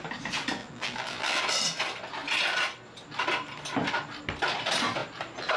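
Dishes and cutlery clattering in a kitchen: a run of clinks, knocks and scrapes of spoons, plates and pots as food is prepared and served, with a few louder clatters among the lighter clicks.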